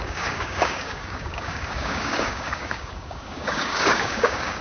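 Water rushing and splashing along the hull of a sailboat moving under sail, in uneven swishes, with some wind noise on the microphone.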